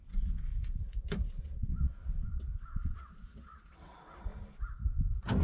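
International DT466 six-cylinder diesel in a Hough H80B wheel loader turning over on its starter for about five seconds, a cold start with no glow plugs to help, then firing up and running, much louder, near the end.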